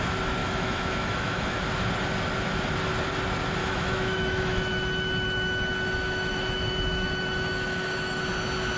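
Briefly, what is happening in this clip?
Router on a slab-flattening sled, fitted with a wide surfacing bit, starting up.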